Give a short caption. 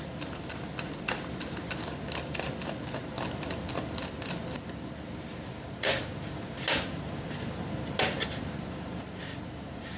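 Plastic snap-fit clips of a laptop's palmrest top case popping loose one after another as the case is pried open with a plastic opening tool.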